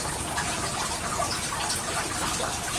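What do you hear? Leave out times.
Steady trickling and dripping of running water, an even splashy hiss that holds level throughout.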